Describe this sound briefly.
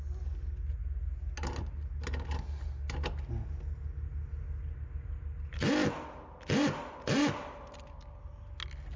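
Small metal clicks and clinks from handling a capacitor and its mounting hardware, over a steady low hum.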